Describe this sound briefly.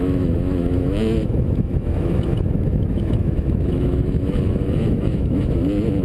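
Dirt bike engine revving up and down again and again as the bike accelerates, eases off and accelerates along a dirt trail, heard from the rider's helmet.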